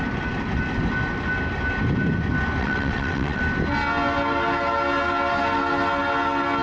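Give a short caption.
An EMD GP40M-2 diesel locomotive sounds its horn for the grade crossing.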